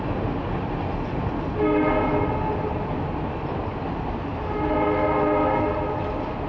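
Steam chime whistle of scrapped Nickel Plate Road 760, fitted to NKP 765, sounding two blasts: a short, sharp-starting one about one and a half seconds in and a longer one that swells up and fades away a few seconds later. Beneath them, the steady rumble of passenger cars rolling over a steel girder bridge.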